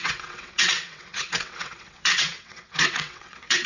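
Plastic toy spin-art spinner whirling a paint-dropped card, with a rattling whir that comes in short bursts, one or two a second.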